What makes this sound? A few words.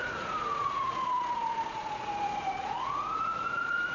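siren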